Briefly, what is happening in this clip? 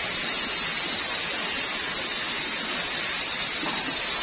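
Steady high-pitched drone of night insects over a soft hiss.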